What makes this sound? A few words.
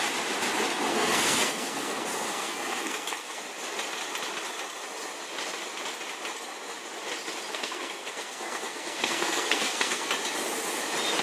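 subway train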